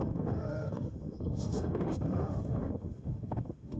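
Wind buffeting the microphone, a steady low rumble, with a short hummed voice sound about half a second in.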